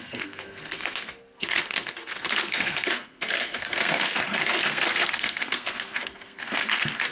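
A folded paper instruction leaflet rustling and crackling as it is handled and opened out, in three stretches of dense crinkling broken by short pauses.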